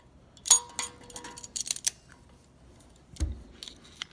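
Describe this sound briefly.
Metallic clicks and clinks of locking pliers (vise grips) being handled and clamped onto the cast-iron wall of an engine block.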